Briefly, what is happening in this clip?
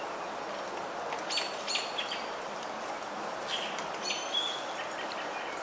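A hairy woodpecker making a few short, sharp, high sounds.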